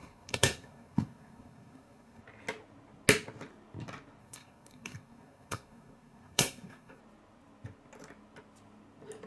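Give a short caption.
Hard plastic K'nex rods and connectors clicking and snapping together and being set down on a wooden table: scattered sharp clicks.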